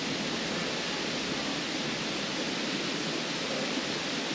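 Steady rushing of a mountain stream, an even hiss that holds level without breaks.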